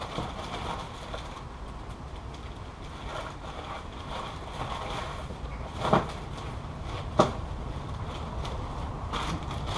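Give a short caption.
Parts being handled and rummaged through: irregular rustling and crackling with a few sharp clicks.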